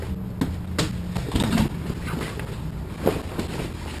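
Handling noise as a canvas helm cover is grabbed and pulled: a few sharp knocks and fabric rustling over a steady low hum.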